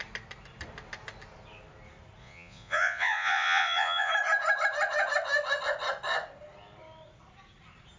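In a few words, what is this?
rooster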